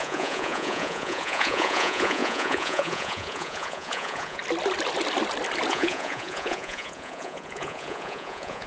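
Fast, shallow river current running steadily, with a hooked chub splashing at the surface as it is landed.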